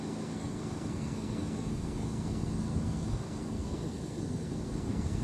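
A steady low rumble with a faint steady hum running through it.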